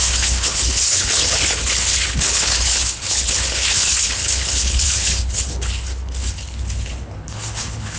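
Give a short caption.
Aluminium foil crinkling and rustling as potatoes are wrapped in it by hand.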